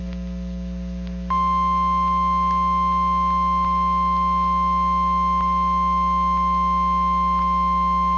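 NOAA Weather Radio warning alarm tone: a single steady high 1050 Hz tone comes in about one and a half seconds in and holds unbroken, over a steady low hum from the receiver. The tone signals that an urgent warning, here a tornado warning, is about to be read.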